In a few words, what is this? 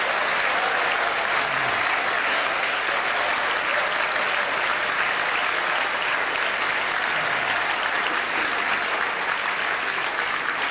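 applause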